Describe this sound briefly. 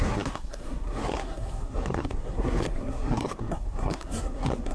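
Close-miked biting and chewing of buckwheat reshaped ice.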